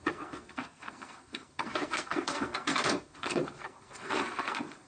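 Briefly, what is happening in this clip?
A Labrador scrabbling at a frisbee lying flat on a wooden deck: irregular scrapes and clatters of claws and plastic on the boards, in clusters, with low vocal noises from the dog in between.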